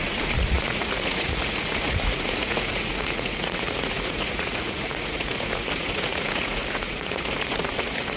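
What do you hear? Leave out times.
Steady rain falling on a surface: a dense, even hiss full of tiny drop ticks.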